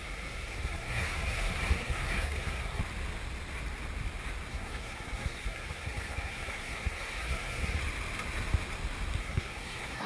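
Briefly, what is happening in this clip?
Wind buffeting the microphone with a low rumble over the rush of waves along a sailing yacht in heavy seas.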